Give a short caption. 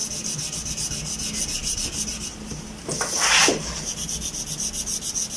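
Coloured pencil shading back and forth on a workbook page.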